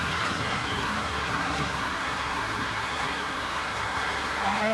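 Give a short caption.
Cattle mooing over a tractor engine running steadily.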